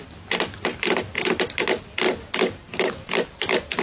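A fast, irregular run of sharp taps or clicks, about three or four a second, starting half a second in: a made-up "creepy" mystery noise in a children's toy-pony play.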